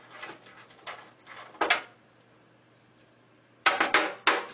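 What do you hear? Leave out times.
A metal lock box being opened and shut by hand: a sharp click.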